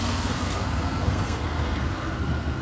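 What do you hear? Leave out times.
Heavy diesel engines running: a MAN heavy-haul truck pulling a lowbed loaded with a Komatsu D475A crawler bulldozer, and the bulldozer itself. A steady low engine hum with a high whine over it, changing abruptly a few times as the shots change.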